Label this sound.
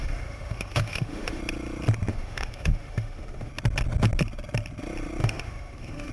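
dirt bike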